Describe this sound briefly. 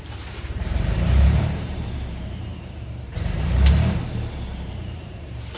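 Tractor diesel engine running as the tipping trolley lifts and a load of sand slides out the back.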